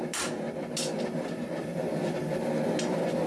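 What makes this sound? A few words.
hammer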